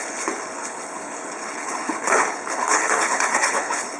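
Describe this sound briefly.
A knife point scraping and picking at the taped seam of a cardboard box, with scattered scratches and sharp taps on the cardboard as the knife struggles to cut through.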